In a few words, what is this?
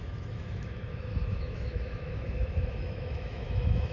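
floatplane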